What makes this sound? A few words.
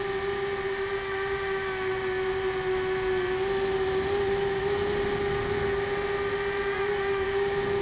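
drone motors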